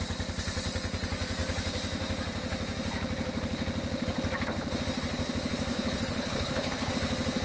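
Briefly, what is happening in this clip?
Sawmill band saw running with a steady low, pulsing drone, its blade cutting lengthwise through a long mango wood slab as it is pushed along the table. The level swells slightly a few times.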